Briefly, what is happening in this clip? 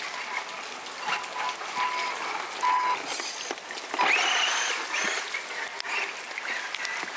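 Steady rain falling on wet tiled ground and puddles, an even hiss.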